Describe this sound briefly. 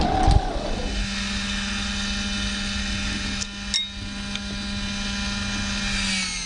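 Small electric motors of 1/10-scale RC Land Rover Defender 90 crawlers: a wavering gear whine as a truck climbs.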